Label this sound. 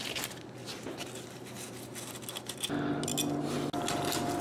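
screwdriver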